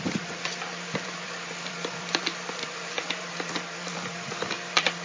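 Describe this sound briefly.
Scattered light clicks and taps of a flexible steel ruler, pencil and pine boards being handled on a wooden workbench.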